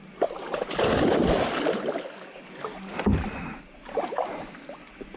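A hooked Murray cod splashing and thrashing at the water surface beside a kayak, loudest for a couple of seconds starting about half a second in. A single sharp knock comes about three seconds in, with a few lighter clicks around it.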